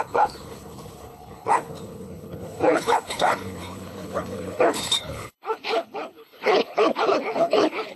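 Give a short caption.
Tibetan mastiffs barking angrily.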